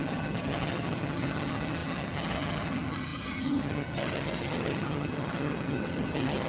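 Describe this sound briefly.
Loaded double-stack container well cars rolling past at close range: a continuous loud rumble and clatter of steel wheels on rail. It carries a high wheel squeal that comes and goes, and dips briefly a few times.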